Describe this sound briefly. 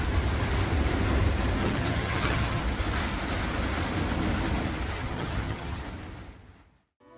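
Storm wind blowing hard and gusting on the microphone at the coast.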